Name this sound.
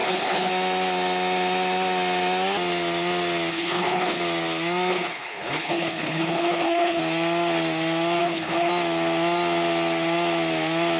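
chainsaw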